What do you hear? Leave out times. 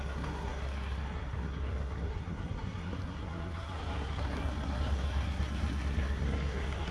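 Solis tractor's diesel engine idling steadily, a low even rumble.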